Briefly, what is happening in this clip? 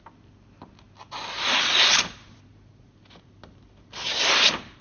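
A sharp Damascus-steel folding knife blade slicing through paper.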